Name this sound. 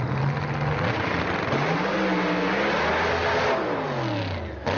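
drag car engine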